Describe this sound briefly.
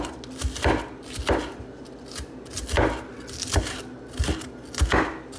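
Kitchen knife chopping onion on a wooden cutting board.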